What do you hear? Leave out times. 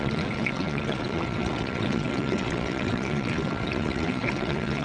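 GE dishwasher running, with water splashing inside and a low hum.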